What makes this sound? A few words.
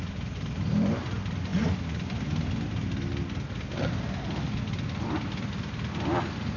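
car engine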